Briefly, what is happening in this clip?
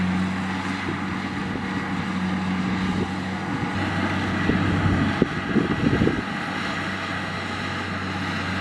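Kubota DC-70 Plus rice combine harvester working in the crop. Its diesel engine hums steadily under load over a broad mechanical rush from the cutting and threshing gear, with occasional sharp knocks.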